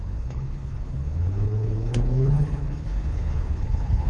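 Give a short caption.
Rumble of slow city traffic.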